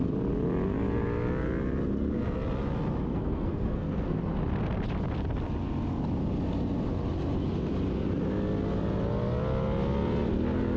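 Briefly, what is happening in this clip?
Yamaha Ténéré 700's parallel-twin engine running under way on an off-road ride, its pitch rising and falling again and again as the throttle opens and closes and the gears change.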